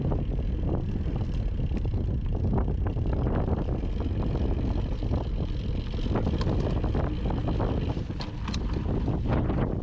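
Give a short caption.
Mountain bike riding over a rough trail: a steady low rumble from wind on the microphone.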